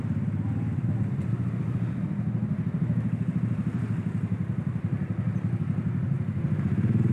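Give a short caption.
Street traffic.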